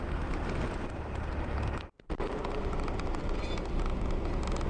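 Wind rushing over the microphone of a moving motorcycle in traffic, with road and engine noise underneath. The sound drops out for a moment about two seconds in, then resumes.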